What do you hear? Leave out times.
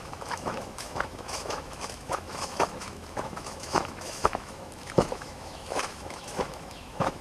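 Footsteps of a person walking at a steady pace on a dirt trail overgrown with leafy plants, with scuffs and rustling at each step.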